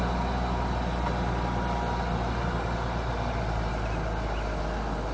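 Grove RT530E rough-terrain crane's diesel engine running steadily, cutting off suddenly just before the end.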